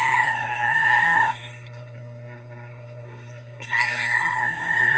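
Small dog whining in two long, high-pitched drawn-out whines: the first lasts about a second and a half, and the second starts near four seconds in and is still going at the end.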